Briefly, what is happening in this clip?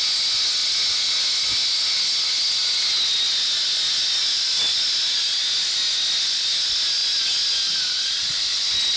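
Angle grinder running steadily against a rusty steel plate, grinding the rust off: a loud, unbroken high-pitched hiss.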